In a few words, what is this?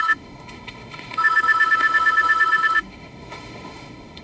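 phone ringtone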